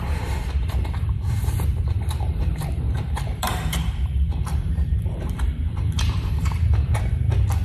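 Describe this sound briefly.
A person chewing food close to the microphone.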